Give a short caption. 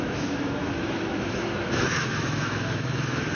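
Busy street traffic: motor scooters and cars running and passing, with people talking in the background.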